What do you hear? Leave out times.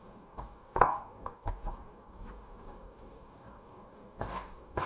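Hands mixing and pressing sticky rye dough in a mixing bowl: soft squishing of dough, rustling flour and small clicks. There are several knocks against the bowl.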